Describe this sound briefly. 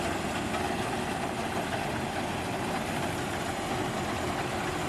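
Maxxi Bimo Xtreme rice combine harvester running steadily at working speed as it cuts and threshes rice: a constant engine drone with a steady hum over the machinery's rumble.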